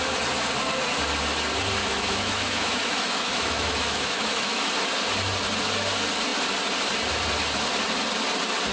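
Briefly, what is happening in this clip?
Rushing water of a mountain stream cascading over sloping rock slabs into a pool: a steady, even rush at a constant level.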